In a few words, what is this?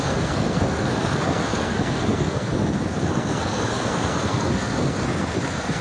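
sea waves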